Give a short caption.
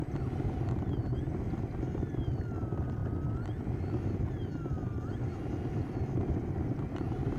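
Electric ducted-fan motor of an Avanti RC jet, heard through the model's onboard camera while it rolls on asphalt.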